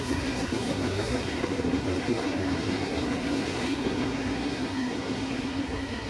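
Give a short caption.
Double-stack intermodal well cars rolling past on steel rails.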